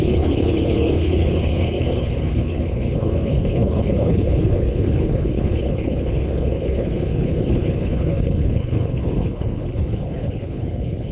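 Honda PCX125 scooter's single-cylinder four-stroke engine running at low speed, heard from the rider's helmet, with a heavy low rumble of wind on the microphone. The sound eases slightly about halfway through.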